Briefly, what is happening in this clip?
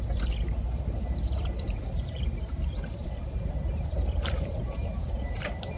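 Muddy water trickling and gurgling in a hole dug in wet mud, with scattered small drips and splashes.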